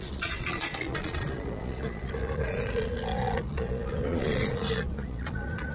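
Bangkok MRT ticket vending machine working after payment: clicks and rattles, then a steady mechanical whirring with rasping spells as it issues the ticket and change, and a short beep near the end.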